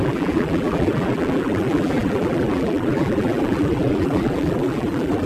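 Steady low roar of ocean surf and wind on an open beach, even throughout, with no single wave crash standing out.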